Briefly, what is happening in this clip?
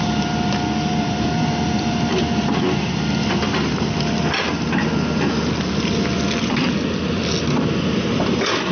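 Hyundai 215LC crawler excavator running under digging load with a steady whine, its steel bucket scraping and knocking through rocky soil.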